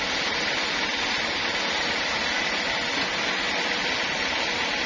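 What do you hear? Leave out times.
Large sawmill band saw cutting lengthwise through a squared acacia hardwood beam: a steady, unbroken rasp of the blade in the wood with a constant high whine over it.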